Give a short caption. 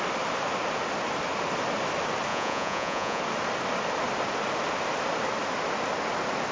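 River water rushing steadily over shallow rocky shoals.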